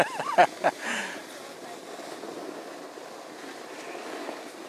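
Snowboard sliding over groomed snow, a steady rushing with wind on the microphone. About a second of loud, short, pitched scraping squeaks comes at the start.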